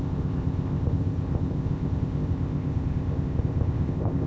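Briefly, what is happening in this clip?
Royal Enfield Meteor 350's single-cylinder engine running at a steady cruise.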